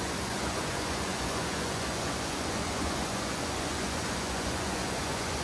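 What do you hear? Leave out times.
Steady, unbroken rush of water from the Blanchard Springs waterfall as it pours out of the bluff.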